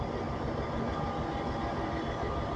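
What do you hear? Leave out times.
FS D445 diesel-electric locomotive running steadily with a continuous hum as it creeps slowly up to a railway car for coupling.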